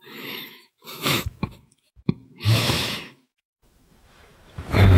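A man breathing out in soft sighs, with a few short sharp clicks in between. Near the end a low voiced hum or groan swells up.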